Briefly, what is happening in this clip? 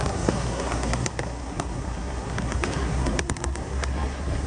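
Honda Magna 50 moped on the move: its small single-cylinder engine running under a steady rush of wind over the microphone.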